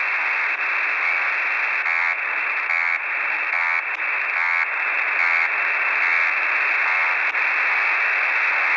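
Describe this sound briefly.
Shortwave receiver audio in upper-sideband mode on 17730 kHz.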